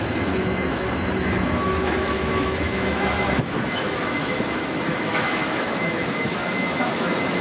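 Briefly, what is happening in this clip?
Steam locomotive rolling slowly past tender-first.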